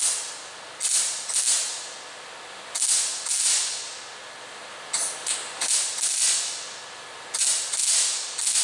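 Wire-feed welder arcing in about a dozen short bursts, each well under a second, as it fills rust holes in a thin steel fuel tank. The welder is chasing the holes back to metal that is thick enough to hold the weld.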